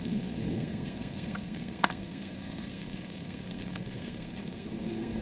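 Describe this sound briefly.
Shrimp, squid and rice stir-frying in a hot nonstick pan.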